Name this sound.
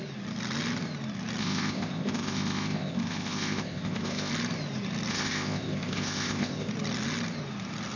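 tractor engine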